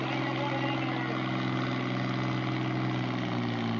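International Harvester farm tractor's engine running hard while pulling a weight-transfer sled on a dirt track. It runs steadily, then its pitch sinks slowly near the end as the tractor bogs down under the sled's load.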